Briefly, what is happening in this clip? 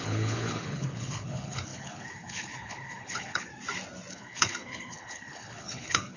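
Hands pressing and turning an egg-coated slice of bread in a glass bowl of breadcrumbs: a dry rustling and crunching of crumbs.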